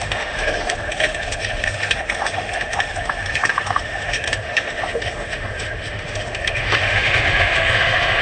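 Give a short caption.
Underwater sound through an action camera's housing: a steady, muffled low rush of water with scattered small clicks and knocks.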